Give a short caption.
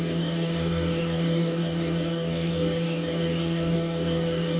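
HAAS Super Mini Mill 2 CNC spindle running at a constant speed while milling a spindle spanner: a steady hum with a thin high whine above it.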